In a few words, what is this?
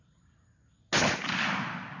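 rifle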